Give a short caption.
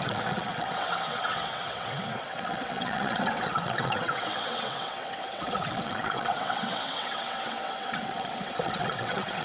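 Scuba diver breathing through a regulator underwater.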